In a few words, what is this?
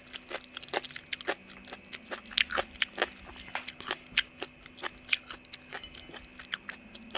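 chewing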